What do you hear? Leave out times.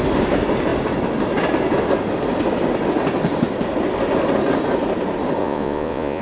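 Freight train tank cars rolling past, steel wheels clicking and clattering over the rail joints over a steady rumble.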